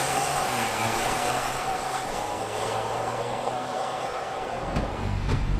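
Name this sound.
SUV engine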